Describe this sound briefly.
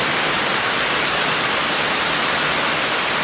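Heavy rain falling steadily on a road and trees, a constant even hiss with no let-up.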